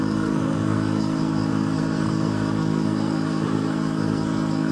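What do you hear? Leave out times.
Aquarium air pump humming steadily, a constant droning motor note. A rapid, high pulsing comes and goes over it.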